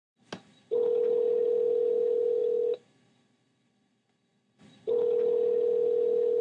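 Telephone ringback tone heard over the phone line: a click, then two steady low rings of about two seconds each with two-second gaps, the sound of an outgoing call ringing on the other end before anyone answers.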